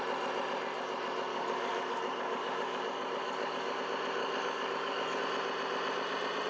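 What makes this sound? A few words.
RC truck sound module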